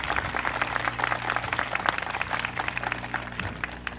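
Crowd applauding, many overlapping claps that thin out and die away near the end, over a steady low hum.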